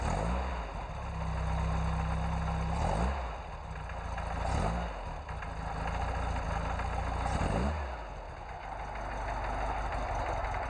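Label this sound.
car engine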